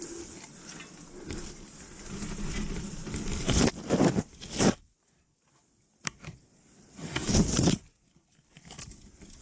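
Rustling and scuffing while a mountain bike is pushed on foot through rough, overgrown ground, broken by three loud scraping bursts about three and a half, four and a half and seven and a half seconds in.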